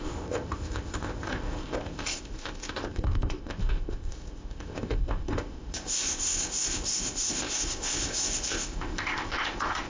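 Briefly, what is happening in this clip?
Small tools and parts handled on a watchmaker's bench: light clicks and taps.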